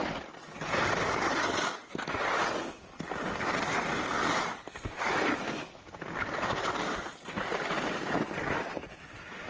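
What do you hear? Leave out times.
Skis scraping across icy, hard-packed snow through a run of quick mogul turns.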